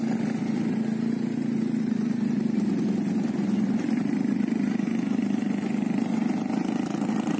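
Several ATV (quad bike) engines running steadily.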